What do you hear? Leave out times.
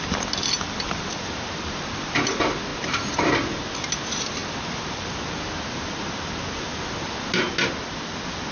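Clinks and knocks of metal camp gear or cookware being handled.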